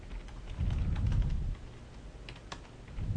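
Typing on a computer keyboard: a quick, uneven run of light key clicks as a line of code is typed, with a low rumble about half a second in.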